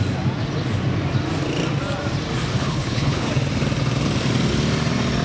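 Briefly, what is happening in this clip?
Busy town street noise: motorcycle and tricycle engines running and passing, with people's voices in the background.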